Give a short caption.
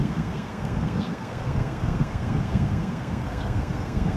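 Wind buffeting the camera's microphone: an uneven, gusting low rumble that rises and falls throughout.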